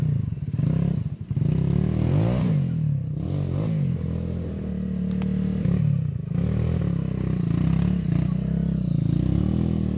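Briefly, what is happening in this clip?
Dirt bike engine revving up and down in repeated surges under load on a steep, rocky climb, with occasional knocks.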